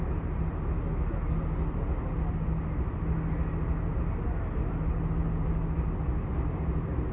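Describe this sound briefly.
Class M9 diesel-electric locomotive's engine idling while standing, a steady deep drone with a constant hum over low rapid pulsing.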